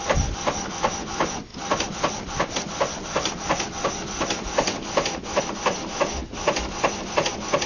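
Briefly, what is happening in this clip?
Epson EcoTank ink-tank printer printing a colour page.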